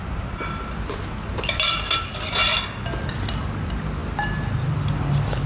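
Metal spoons clinking against white ceramic soup bowls, a quick cluster of ringing clinks a couple of seconds in, then a few faint taps.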